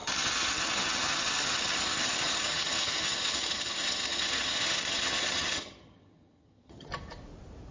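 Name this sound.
welder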